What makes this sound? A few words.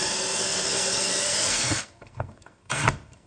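cordless drill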